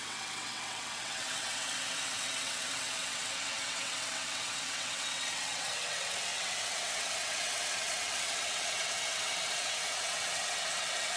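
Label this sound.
hair dryer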